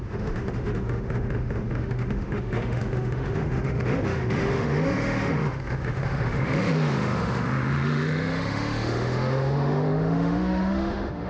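A car's engine at full throttle on a standing-start mile run: its pitch rises and falls twice, then climbs steadily as the car accelerates away, with a gear shift near the end.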